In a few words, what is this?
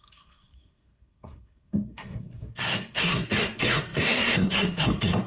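tool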